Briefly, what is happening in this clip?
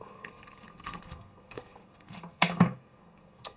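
Irregular clicks and knocks of cables and plugs being handled and pushed into their sockets.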